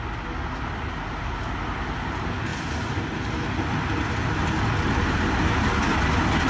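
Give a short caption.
Diesel locomotive passing close by.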